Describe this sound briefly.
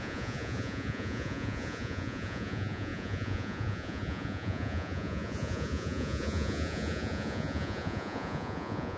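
Motor traffic.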